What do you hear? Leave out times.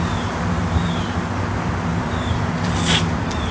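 A steady low mechanical hum.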